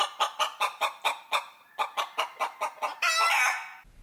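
Quick clucking calls, about five a second, with a short break partway through, ending in one longer, louder squawk.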